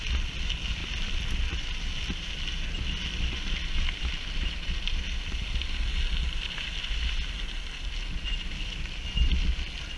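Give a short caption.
Steady low wind noise on a bike-mounted camera's microphone while a mountain bike rolls along a gravel path, with small tyre and gravel ticks over it.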